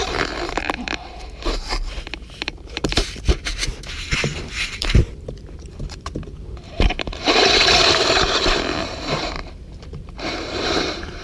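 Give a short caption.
Puppy eating dry kibble from a stainless steel bowl on a tile floor: irregular bouts of crunching, with the metal bowl scraping and clinking on the tiles and a few sharp knocks.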